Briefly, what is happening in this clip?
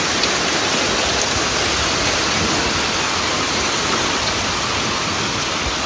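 Heavy downpour.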